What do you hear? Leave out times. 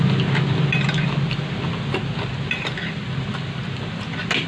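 Metal cutlery clinking against a glass dish and plates in a few short, sharp clicks.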